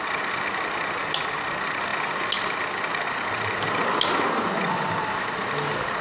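Four sharp clicks from bench test equipment being handled while the input voltage is set, over a steady low hiss.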